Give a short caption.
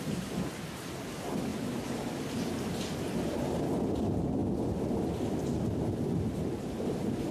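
Thunderstorm: steady rain with two long, low rolls of thunder.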